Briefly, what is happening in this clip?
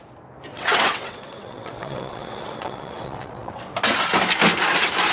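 Lengths of extruded 6063 aluminum clanking and rattling against each other as they are handled and slid into a car's cargo area, in irregular runs of metal clatter with short pauses between.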